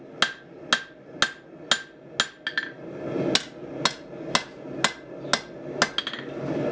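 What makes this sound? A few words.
hammer on anvil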